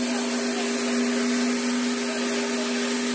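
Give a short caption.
Combined rice mill (huller and polisher in one) driven by an electric motor, running steadily while milling paddy: a constant hum on one pitch with a whirring hiss over it.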